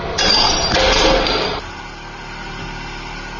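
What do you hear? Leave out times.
Hydraulic press crushing glass.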